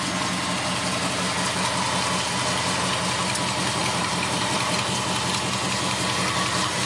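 Ford FE 390 V8 in a 1965 Ford F100 idling steadily with an even pulse, freshly started, while its ignition timing is checked with a timing light.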